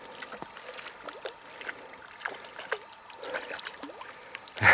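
Small splashes of a hooked grayling thrashing at the river's surface as it is reeled in toward the bank.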